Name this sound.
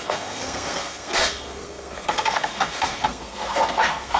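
power drill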